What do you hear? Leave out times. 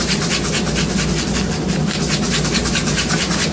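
Plastic shaker bottle of dry seasoning rub shaken rapidly over raw pork spare ribs.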